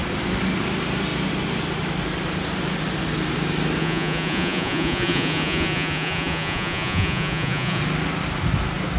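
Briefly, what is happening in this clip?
Steady low hum of a vehicle engine running.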